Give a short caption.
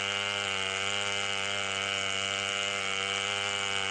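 Yuzhoukee YZ105 105cc two-stroke chainsaw running in a chainsaw mill, cutting a walnut log at a steady high pitch.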